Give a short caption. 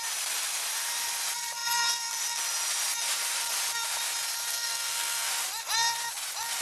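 Small cordless angle grinder with a sanding disc running against a cast-iron brake caliper, stripping old paint and rust down to bare metal. It is a steady grinding hiss with a faint whine, broken by a few brief dips where the disc leaves the metal.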